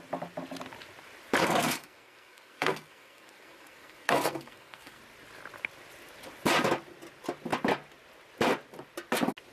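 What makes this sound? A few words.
stones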